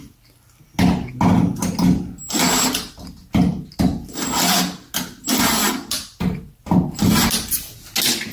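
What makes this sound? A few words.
cordless drill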